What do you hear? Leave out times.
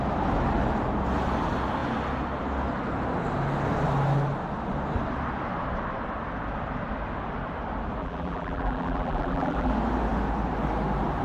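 Town street ambience with road traffic.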